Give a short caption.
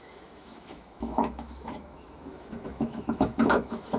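Rusty cast-iron hand plane being taken apart by hand: loose metal parts rattle, click and scrape against each other and the bench.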